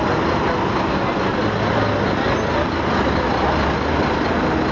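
Busy city street noise: steady traffic rumble with the chatter of a crowd of people waiting in a queue.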